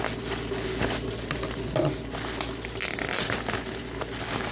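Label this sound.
plastic bag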